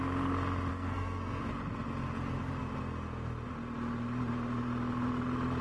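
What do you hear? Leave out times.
BMW R1200GS flat-twin engine running under way, its pitch rising and falling repeatedly with the throttle, over a steady rushing noise.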